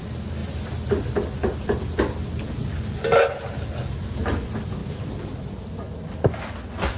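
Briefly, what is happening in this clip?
Busy fast-food kitchen work sounds: scattered knocks and clinks of metal utensils and a stainless steel bowl.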